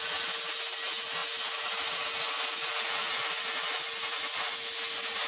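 Handheld plasma cutter cutting through steel plate: a loud, steady hiss with a constant tone under it, cutting off abruptly near the end.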